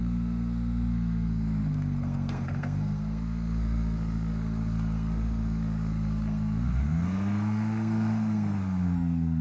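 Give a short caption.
Suzuki 4x4's engine working as it climbs a muddy, rutted track.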